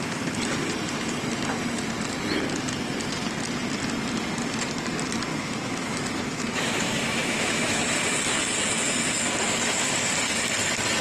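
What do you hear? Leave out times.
N scale model trains running on the layout's track: a faint, steady rolling hiss from the small wheels and motors.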